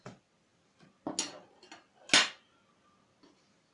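A metal fork clinking against a glass dish and then being set down on a wooden table: about six short, sharp clicks, the loudest two about a second apart, roughly one and a half and two and a half seconds in.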